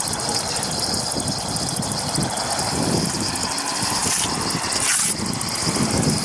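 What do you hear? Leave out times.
Steel trowel scraping and spreading rapid-set mortar over a brick chimney top, a handful of short scrapes, over a steady outdoor hiss.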